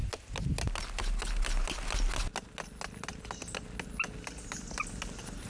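Hoes chopping into hard, dry earth: a fast, uneven run of sharp strikes, several a second, from two men digging side by side.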